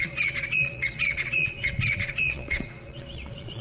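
A bird calling in a fast run of repeated calls, about four a second, that stops near the end; fainter, quicker chirps carry on after it, over a faint steady hum.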